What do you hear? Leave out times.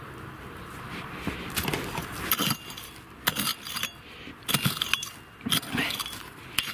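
Digging in loose, stony soil with a small hand hoe and gloved hands.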